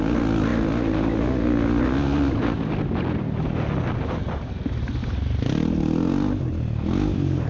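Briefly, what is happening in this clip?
Dirt bike engine running close to the microphone, its pitch rising and falling as the throttle is opened and eased over and over.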